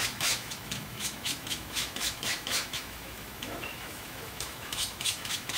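Metal palette knife scraping and smearing thick acrylic paint on a palette sheet while mixing colours: soft, faint, rhythmic strokes about three a second, pausing for a second or so after about three seconds and then resuming.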